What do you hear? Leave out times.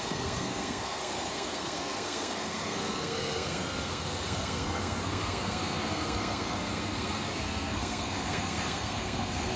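Heavy diesel construction machinery, chiefly a hydraulic excavator's engine, running steadily under working load.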